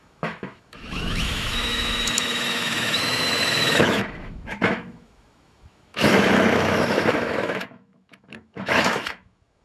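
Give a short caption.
Cordless DeWalt drill driving a titanium-coated HSS step drill bit through thin sheet metal.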